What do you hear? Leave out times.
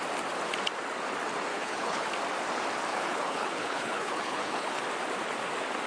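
River water rushing steadily over rock ledges and rapids.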